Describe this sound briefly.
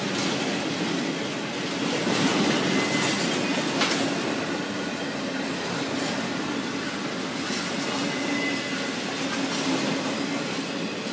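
Double-stack intermodal freight cars rolling past at close range: a steady rumble of steel wheels on rail, with irregular clicks as wheels cross rail joints and a faint thin wheel squeal.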